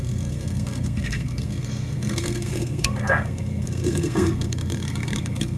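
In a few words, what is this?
hum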